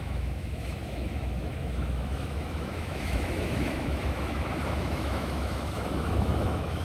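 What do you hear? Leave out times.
Small waves breaking and washing up onto a sandy beach.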